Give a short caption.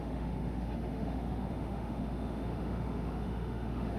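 JCB 3DX backhoe loader's diesel engine running steadily under load while the backhoe arm works, with a few sharp knocks and cracks as the bucket breaks up a brick wall.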